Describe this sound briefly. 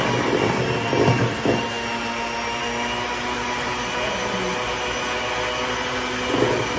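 Electric hand mixer running steadily, its beaters whipping butter and powdered-sugar frosting in a stainless steel bowl, with a steady motor whine and irregular knocking of the beaters against the bowl.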